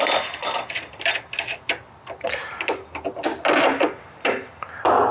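Metallic clicks, clinks and taps as the retaining nut of a REMS Cento pipe cutter's cutter wheel is unscrewed and the cutter wheel is worked off its shaft, with a couple of sharper clinks about five seconds in.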